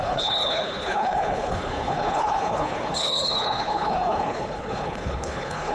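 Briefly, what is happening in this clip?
Many voices talking at once in a large reverberant hall, with several short, shrill referee whistle blasts from around the mats at different moments.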